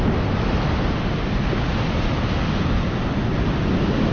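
Ocean surf washing onto a sandy beach, mixed with strong wind buffeting the microphone: a steady, loud rush of noise.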